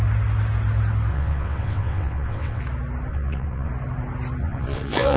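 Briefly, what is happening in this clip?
Tennis ball struck with a racket.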